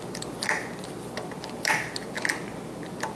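A handful of small, sharp clicks and taps from hands working on an e-bike's handlebar controls and fittings, the loudest about one and a half seconds in.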